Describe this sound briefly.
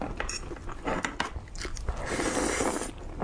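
Close-miked mukbang eating and drinking sounds: sips and slurps from a glass, wet chewing, and small clicks of a fork on the food and tray.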